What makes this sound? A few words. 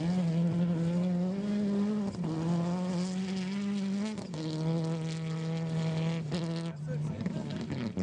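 rally car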